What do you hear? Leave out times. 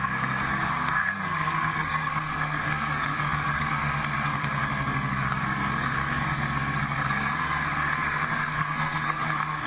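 Ski-Doo 800 two-stroke snowmobile running at speed on packed snow, heard from on board: a steady loud engine note that rises and falls a little with the throttle.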